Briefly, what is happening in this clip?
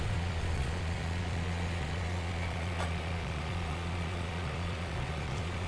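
Steady low electrical hum from the soldering bench equipment.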